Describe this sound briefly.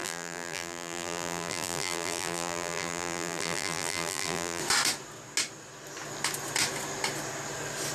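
Knife cutting through a bread-based pizza on a serving tray: irregular sharp clicks and scrapes as the blade presses and drags against the crust and tray.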